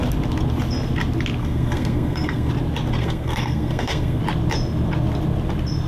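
Irregular light clicks and taps of small plastic parts being handled: a dipole antenna and an FPV monitor being fitted together by hand. A few short, faint high-pitched chirps recur every second or so.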